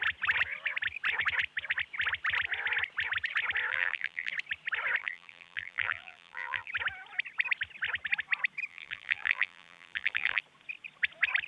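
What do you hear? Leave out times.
Recorded rain quail calls of the kind played as a hunting lure.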